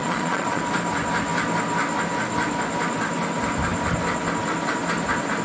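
Steady background hiss and hum with a faint, even pulsing, like room noise from a running appliance; nothing else stands out.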